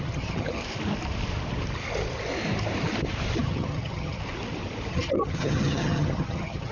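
Wind buffeting the microphone over the wash of the sea, swelling into a louder gust about five and a half seconds in. A few small clicks from the fishing rig and its plastic bag being handled.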